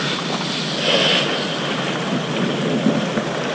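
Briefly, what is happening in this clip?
Sea water splashing and washing around a paddled wooden sea kayak, with small waves surging over the rocks at the foot of a cliff.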